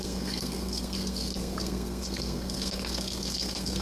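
Wooden spoon stirring thick, lumpy cake batter in a stainless steel mixing bowl: faint, irregular crackly stirring sounds.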